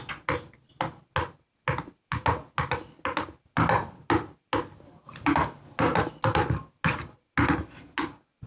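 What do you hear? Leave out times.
A spoon clacking and scraping against a plastic bowl while stirring a paste.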